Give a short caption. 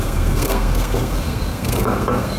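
Scissors cutting through thin lining fabric, trimming off a frayed edge, in a few faint, separate snips.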